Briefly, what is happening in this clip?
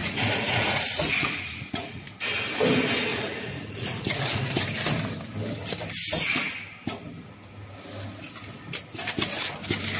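Automatic chocolate lollipop blister packaging machine running.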